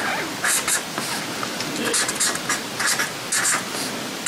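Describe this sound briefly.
Felt-tip marker writing on paper: a string of short, faint scratches at an irregular pace as letters and symbols are drawn stroke by stroke.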